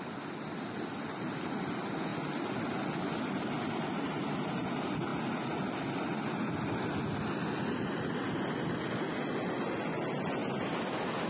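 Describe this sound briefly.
Rushing storm water: a torrent of rainwater gushing out of an overflowing storm drain and running downhill, a steady loud rush.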